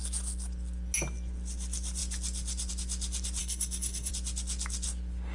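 Fast, rhythmic brush scrubbing on a small perfboard circuit board wet with non-acetone nail polish remover, to clean off solder flux. It pauses briefly with a single sharp tick about half a second in, then runs on and stops near the end.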